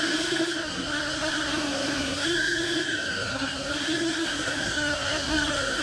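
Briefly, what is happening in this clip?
Ducted cinewhoop FPV drone (iFlight CineBot30) motors and propellers whining in flight, the pitch rising and falling constantly with the throttle.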